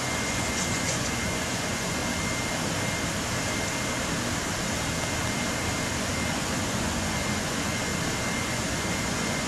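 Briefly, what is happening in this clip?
Steady low background noise: room tone, an even hiss and hum with a faint thin high tone running through it. It has no distinct events.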